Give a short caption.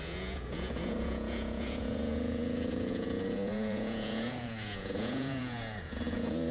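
Dirt bike engine pulling under way. Its note holds steady, falls off and climbs again in rising sweeps as the throttle is rolled off and back on through the gears, with wind buffeting the microphone.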